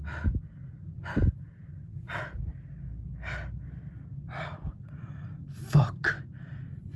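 A person gasping and breathing heavily, about one sharp breath a second with softer breaths between, and two quick gasps close together near the end.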